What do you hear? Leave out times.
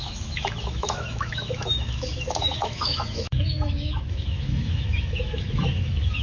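Backyard chickens clucking, many short calls scattered throughout, over a steady low rumble.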